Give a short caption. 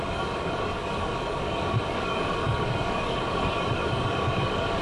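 Cessna Citation jet's turbofan engines idling, heard inside the cockpit: a steady sound of several held tones over a low rumble.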